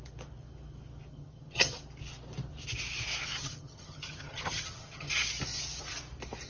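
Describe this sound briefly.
Paper crafting by hand.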